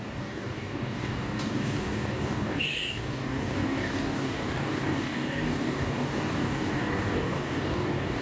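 A motor vehicle engine running steadily close by, a continuous low rumble of street traffic, with a brief high squeak about two and a half seconds in.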